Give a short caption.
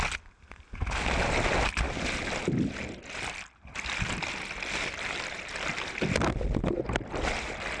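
River whitewater rushing and splashing over an upside-down kayak.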